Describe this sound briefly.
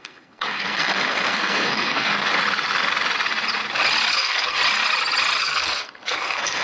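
A drill bit enlarging bolt holes in a steel motor mounting plate, a loud grinding rasp. A short burst comes first.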